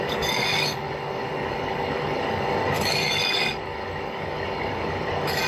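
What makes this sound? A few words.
grinding wheel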